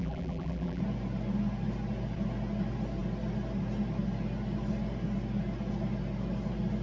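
Steady low hum of a running kitchen appliance motor, with faint scraping of a hand mixing flour in a stainless steel bowl.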